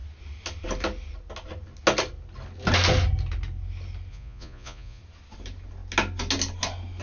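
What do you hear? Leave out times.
Hands working wires and plug-in connectors loose inside a solar inverter's sheet-metal chassis.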